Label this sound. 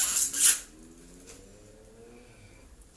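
plastic wrapping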